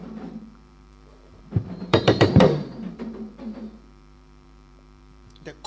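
Steady electrical hum from a sound system, with a quick run of sharp knocks about two seconds in and a few faint clicks near the end.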